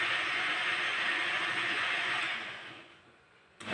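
Countertop blender running on a tomato, onion and red capsicum paste, then switched off about two and a half seconds in so the motor winds down, and switched back on with a quick spin-up just before the end. The stop-and-start is pulsing to spare the blender's motor.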